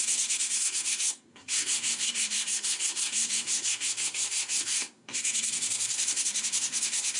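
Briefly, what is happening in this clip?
Sandpaper rubbed by hand back and forth over decoupage paper on a painted wooden drawer front, distressing the paper so its pattern fades and looks aged.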